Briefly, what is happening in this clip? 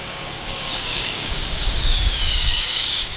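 Corded angle grinder cutting a shopping cart's steel frame. Its motor whine holds steady.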